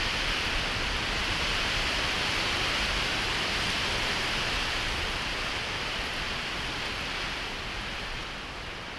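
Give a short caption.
Strong wind rushing through pine trees, swelling and easing in gusts.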